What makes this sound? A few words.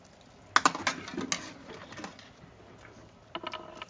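rooster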